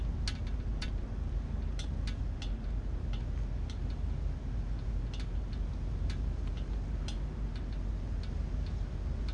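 Steady low rumble, typical of wind buffeting the microphone, with irregular sharp ticks a few times a second.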